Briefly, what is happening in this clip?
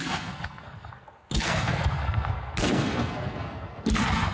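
Aerial fireworks shells bursting one after another, each bang trailing off in an echo.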